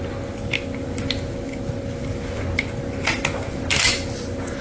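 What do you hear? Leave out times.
Scattered small clicks and taps of a screw, washers and a lock knob being handled and fitted by hand into a shooting rest's tension-lock assembly.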